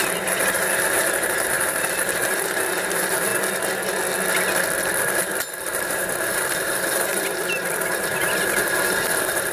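Metal flatbed store trolley rolling over a concrete floor, its casters and wire-mesh deck rattling steadily close to the microphone, with a short knock and a brief lull about five and a half seconds in.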